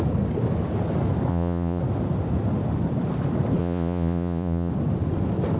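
Steady, low rumbling wash of water noise: the muffled ambience of being underwater.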